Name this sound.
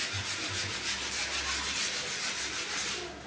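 rubbing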